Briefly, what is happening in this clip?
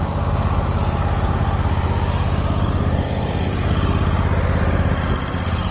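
Engine of a 2017 Hustler 52-inch zero-turn mower running steadily.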